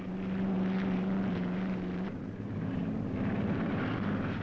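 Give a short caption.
Steady engine drone held at one low pitch.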